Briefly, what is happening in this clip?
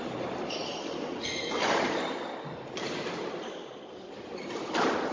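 Squash rally.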